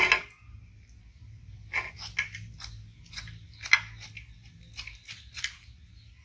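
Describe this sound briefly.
Small knife cutting and scraping the peel off a firm fruit: many short, irregular crisp cuts and scrapes.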